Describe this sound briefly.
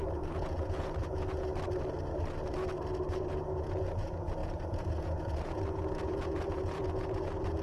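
Jet ski engine running at a steady speed, a constant drone with a steady hum.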